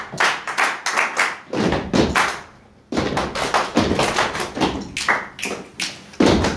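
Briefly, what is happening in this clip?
A group doing body percussion: hand claps mixed with taps and thumps in tight rhythmic patterns.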